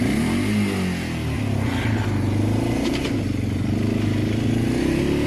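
Arctic Cat 400 ATV's single-cylinder four-stroke engine revving up as the quad pulls away, its pitch climbing over the first second, then running steadily under throttle while riding.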